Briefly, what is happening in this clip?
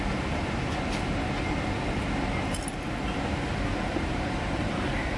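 Steady cabin noise of an airliner in flight: a dense, even rush with a deep rumble underneath, broken only by a couple of faint clicks.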